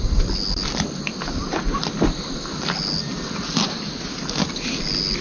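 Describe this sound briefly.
Cow grazing, tearing grass in short irregular crunches.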